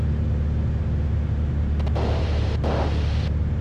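Single-engine light aircraft's piston engine and propeller droning steadily, heard inside the cabin. About two seconds in, a burst of hiss rises over the drone for just over a second, dipping briefly in the middle.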